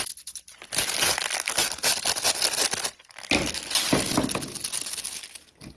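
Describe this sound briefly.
Crinkling and rustling of a printed packaging wrap being unfolded and crumpled by hand while an action figure and its accessories are unpacked from a cardboard box tray. It comes in three bouts.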